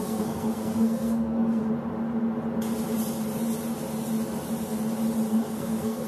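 Air spray gun hissing as it sprays car paint, over a steady machine hum. The hiss cuts out for about a second, around one and a half seconds in, then starts again.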